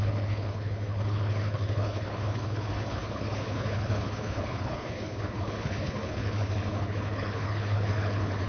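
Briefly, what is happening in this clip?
Heritage passenger train moving along a station platform.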